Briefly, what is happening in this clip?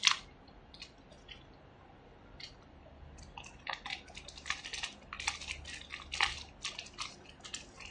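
Thin clear plastic bags crinkling and crackling in the fingers as small plastic figure parts are unwrapped, with three louder spells of crackling.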